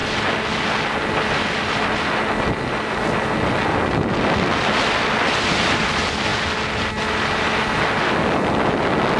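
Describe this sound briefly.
Strong wind buffeting the microphone of a camera riding on a Bixler RC glider, over a steady hum from the plane's electric motor and pusher propeller.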